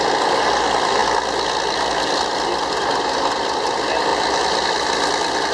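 Diesel engine of a Northwest Model 6 cable shovel running steadily under load as it hoists a full dipper out of the dirt bank and starts to swing.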